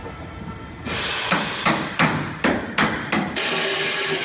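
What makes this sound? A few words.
hammer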